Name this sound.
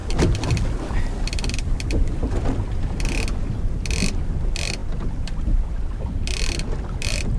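fishing reel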